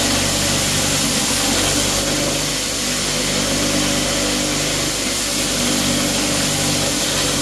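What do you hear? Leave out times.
Bench grinder with a belt sander attachment running with a steady hum and a loud, even hiss as a small steel piece held in pliers is ground on the coarse 40-grit belt.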